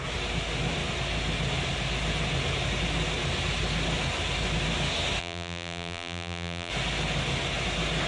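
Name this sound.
table saw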